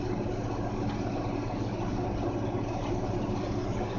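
A steady low mechanical hum, even in level throughout.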